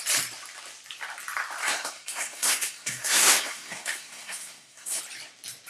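Baseball-card pack wrapper crinkling and tearing as it is pulled open by hand, in a run of short, irregular rustling bursts that thin out near the end.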